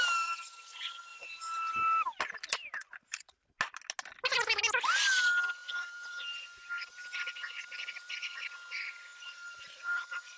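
Shop vac switched on for about two seconds and off, then on again for about seven seconds, its motor whine rising as it spins up and falling as it winds down, with hissing suction over it as the hose sucks up loose debris from the engine. A few clicks come in the gap between the two runs.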